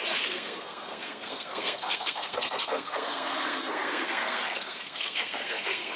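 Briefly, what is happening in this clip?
Water spraying in a fine mist, hissing and spattering onto the engine bay as the cleaning chemicals are rinsed off, the spray coming and going in strength.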